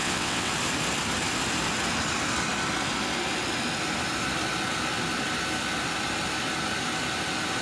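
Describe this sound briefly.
Cooler Master Jet 4 CPU cooler fan running with a loud air rush.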